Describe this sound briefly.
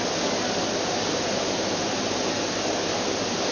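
Steady, even hiss-like noise with no distinct events: old videotape hiss with a faint low hum, over the background of a large indoor arena audience.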